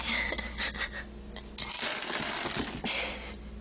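Dry cat kibble rattling and clinking in a metal bowl as it is scooped out by hand and tipped into a plastic container, in two spells of clatter, the longer one from about two seconds in.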